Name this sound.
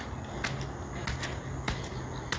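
footsteps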